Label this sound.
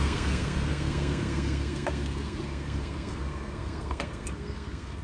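spoon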